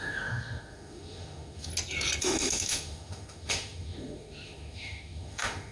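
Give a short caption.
Metal hand tools and sockets clinking against each other and the concrete floor in a few short, sharp taps.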